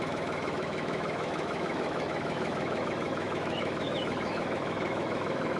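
Tractor engine running steadily at idle, with a few faint bird chirps about three and a half seconds in and near the end.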